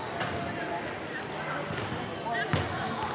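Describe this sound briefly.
Busy gym ambience: many voices talking and calling in a large echoing hall, with basketballs bouncing on a hardwood court.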